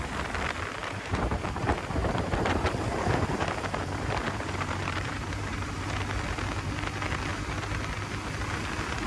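Wind rushing over the microphone of a riding motorcycle, with the bike's engine running steadily underneath. A horn starts to beep at the very end.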